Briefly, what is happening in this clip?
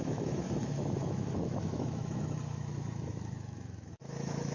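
Motorcycle engine running steadily while riding.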